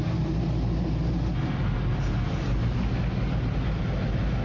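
Motor yacht's engine running steadily, a loud, even low drone.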